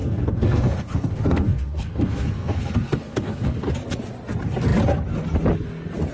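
Loud, irregular rubbing and knocking of a phone's microphone as the phone is jostled against clothing and skin, over a vehicle engine running.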